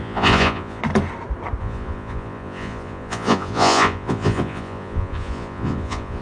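Handling noise on a workbench: an amplifier circuit board with an aluminium heatsink being shifted and set down, and a multimeter with its test leads placed beside it, giving a scattering of sharp knocks, clicks and rubbing scrapes.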